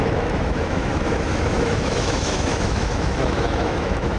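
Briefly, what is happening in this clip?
Steady road-vehicle noise: a continuous low rumble with a faint steady hum and no distinct events.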